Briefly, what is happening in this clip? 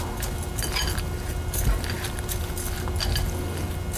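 Silicone spatula stirring chocolate chips into a stiff peanut-butter and oat paste in a glass bowl: soft sticky stirring and scraping with scattered light clicks against the glass.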